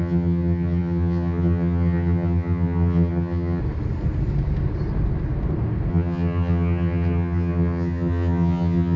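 Steady road noise heard inside the cabin of a car cruising on a concrete highway: tyre roar and low engine hum.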